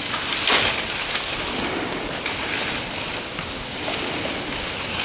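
Giant panda crunching and snapping bamboo as it eats, with one loud crack about half a second in and scattered smaller snaps and rustles of the stalks and leaves.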